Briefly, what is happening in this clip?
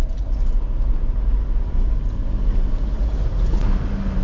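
Four-wheel-drive vehicle driving on a dirt track, heard from inside the cabin: a steady low engine drone under tyre and road noise.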